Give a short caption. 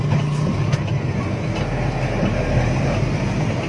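A vehicle engine running under steady road noise, heard from the moving vehicle.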